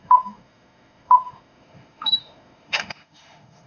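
Stop Motion Studio's self-timer counting down, heard over a Zoom call: short beeps once a second, a higher-pitched final beep, then a double shutter click as the frame is captured.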